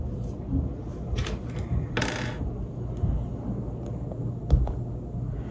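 Plastic Lego pieces faintly clicking and clattering as they are handled, with scattered single clicks and a short rattle about two seconds in.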